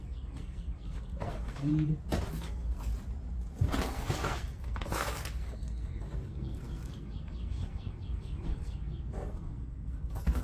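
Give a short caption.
Irregular footsteps, scuffs and knocks of people moving through an empty room, with faint birds chirping.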